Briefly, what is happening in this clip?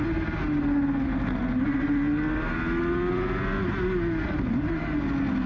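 Suzuki GSX-R inline-four motorcycle engine in a Jedi single-seater racing car, heard from onboard.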